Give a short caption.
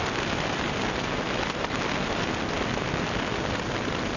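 Steady rushing noise of a Bell 407 helicopter in flight, heard through heavy wind buffeting on a microphone mounted outside the fuselage.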